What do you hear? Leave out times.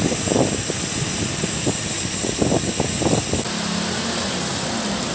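Wind buffeting the microphone on a road ride, gusty low rumbles over road and traffic noise.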